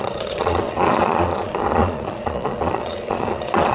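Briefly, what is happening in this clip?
Electric hand mixer running steadily, its beaters working a thick cream cheese batter.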